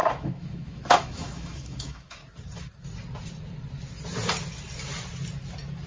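Clothes being handled and packed into a fabric suitcase: rustling, with a few light knocks against the case, the sharpest about half a second in, over a steady low hum.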